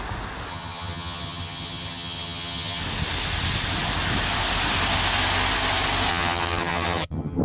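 A double-decker bus approaching on a wet road: its tyre hiss and engine noise grow steadily louder, then cut off suddenly near the end. Gusts of wind on the microphone follow.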